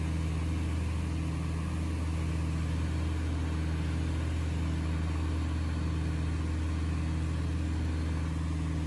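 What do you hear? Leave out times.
The twin piston engines and propellers of an Aero Commander L-26B droning steadily in cruise, heard inside the cockpit. A slow, regular pulsing runs through the drone.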